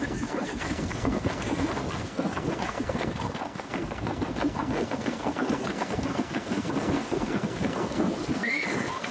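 Tennessee Walking Horse wading through a shallow, rocky mountain stream, its hooves churning and splashing the water steadily; the splashing thins out near the end.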